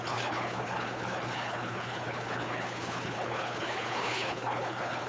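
A steady machine whir with a low hum running under everything, with a few light clicks of metal chopsticks against a ceramic bowl.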